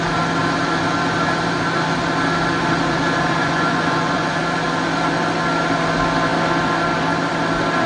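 Vitamix blender motor running steadily at high speed, churning cream that is breaking into butter and buttermilk. Near the end the motor slows and its pitch falls as the speed is turned down.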